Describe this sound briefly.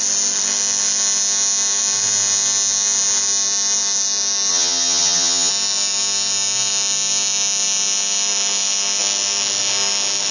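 AC TIG welding arc on aluminium pipe, a steady electric buzz with a high hiss.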